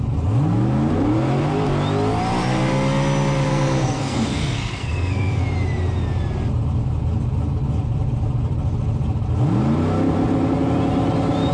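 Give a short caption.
Turbocharged LS V8 drag car revving up in several pulls, each with a turbo whistle that climbs with the revs and slides down when the throttle closes.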